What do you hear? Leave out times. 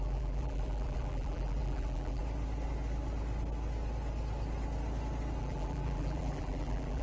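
Steady drone of a semi truck's diesel engine and road noise, heard from inside the cab while it cruises along a paved road.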